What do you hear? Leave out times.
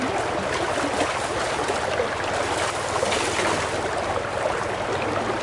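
Stream water running steadily, with scattered sharp knocks in the first part.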